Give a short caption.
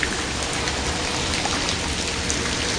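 Heavy rain falling steadily on wet ground: an even hiss of drops.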